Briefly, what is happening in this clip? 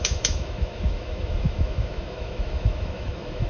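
Gas range burner burning steadily under a wok: a low, uneven rumble with a faint steady hum.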